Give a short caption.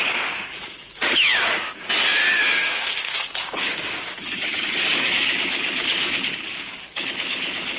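Sustained machine-gun and rifle fire on an old war-film soundtrack.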